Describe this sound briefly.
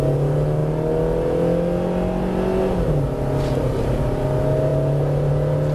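Car engine heard from inside the cabin, pulling hard as the car speeds up on a track.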